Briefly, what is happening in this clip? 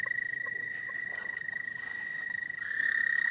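Toads at a pond trilling in their spring breeding chorus.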